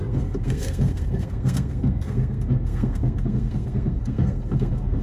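Masquerade band drumming in the street, irregular low beats heard from inside a car.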